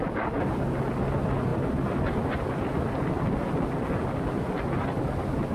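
Wind buffeting the microphone and the rush of wake spray from a small boat running at speed, with the boat's engine humming steadily underneath. The wind gusts up at the start and again near the end.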